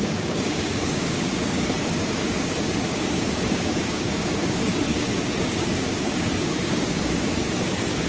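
Steady rushing of a fast-flowing stream pouring into a pool, an even, unbroken water noise.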